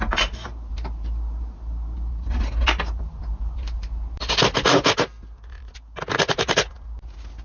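Steel squares and small wooden blocks being handled on a workbench: a few single knocks, then two short bursts of quick rattling clicks about four and six seconds in, the first the loudest.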